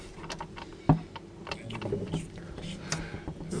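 Scattered soft clicks and taps over a low steady hum, with one slightly louder knock about a second in.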